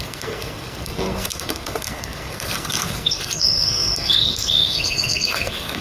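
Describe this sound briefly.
Sticks and split firewood knocking and clattering as a campfire is laid and kindled, in scattered sharp clicks.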